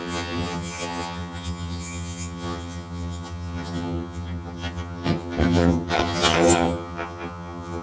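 Keys jangling as a key is worked into a door lock below the knob, with soft clicks throughout and a run of louder metallic clicks and rattles about five and a half to six and a half seconds in.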